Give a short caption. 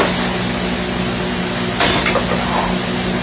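A utensil knocking a few times against a frying pan of browned ground beef while the grease is worked out of it, over a steady kitchen hum.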